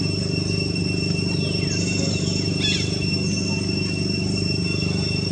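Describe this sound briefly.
Steady outdoor ambience: a continuous low hum under a constant high insect drone.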